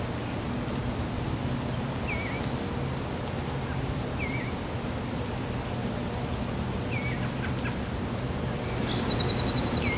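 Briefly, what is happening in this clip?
American tree sparrows calling: many short, high twittering notes.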